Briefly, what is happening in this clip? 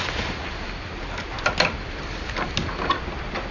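Scattered light clicks and taps of small plastic and metal parts being handled as a CRT deflection yoke and its wiring are fitted onto the picture-tube neck, at uneven intervals over a steady low hum.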